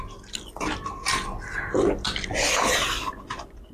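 Eating by hand: fingers squishing and mixing rice and fish curry on steel platters, with chewing and mouth clicks in irregular short bursts. A longer hissing, breathy sound comes about two and a half seconds in.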